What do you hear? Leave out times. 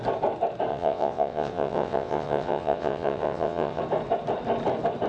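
Model railway train running steadily along its track, heard from a camera riding on it.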